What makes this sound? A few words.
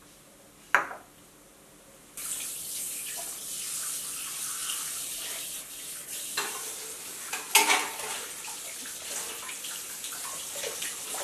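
kitchen tap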